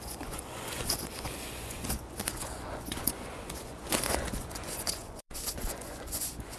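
Footsteps crunching through fresh snow, with crackling and rustling of clothing and the handheld phone. The sound breaks off for an instant about five seconds in.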